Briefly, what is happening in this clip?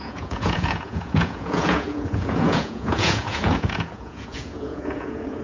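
Indesit IDC8T3 condenser tumble dryer running, with a faint steady motor hum.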